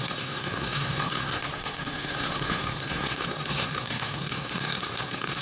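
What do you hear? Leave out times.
Electric arc welding on a steel trailer hitch: the arc's steady crackling sizzle, full of fine pops, over a steady low hum.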